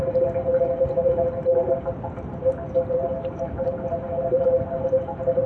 Sound effects > Objects / House appliances
Strange sound coming from a shower drain, sounds kinda scary slowed down. Recorded with my phone.